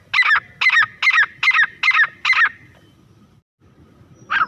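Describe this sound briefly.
Grey francolin calling.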